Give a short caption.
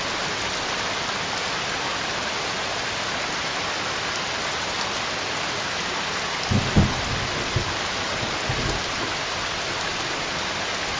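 Rain-and-thunder sound track: a steady hiss of falling rain with three low rolls of thunder.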